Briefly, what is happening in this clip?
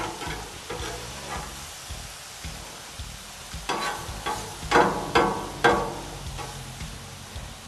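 Metal spatula scraping and knocking against a steel griddle top as shrimp and scallops are turned, over a faint sizzle of food frying. The strokes come in clusters.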